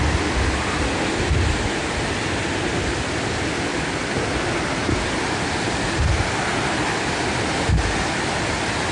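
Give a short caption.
Steady rushing of a waterfall and its mountain stream, with a few brief knocks over it.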